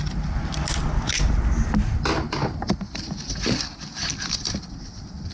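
Scattered sharp clicks and knocks of plastic electrical connectors and a braided wiring harness being pried with a screwdriver and worked loose by hand in an engine bay, over a low steady hum.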